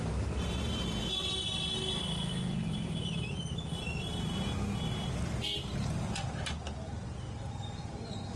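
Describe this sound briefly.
Street traffic.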